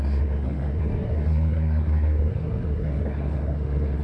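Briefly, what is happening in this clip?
City bus engine idling, heard from inside the passenger cabin.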